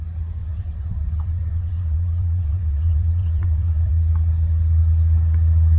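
WAP-7 electric locomotive approaching at the head of a passenger train: a low steady hum that grows steadily louder as it nears.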